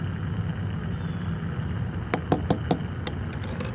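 Light clicks and taps against a stainless steel cup, about four in quick succession a little past halfway, then a few fainter ones, as a paper-towel strainer is worked into the cup with a plastic spoon. A steady low rumble runs underneath.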